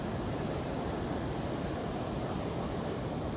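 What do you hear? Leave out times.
Caribbean surf breaking on the shore: a steady, loud rush of waves with a heavy low rumble.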